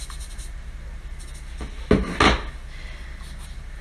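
Two sharp knocks about two seconds in, a third of a second apart, as objects are handled and set down on a hard surface, over faint room tone.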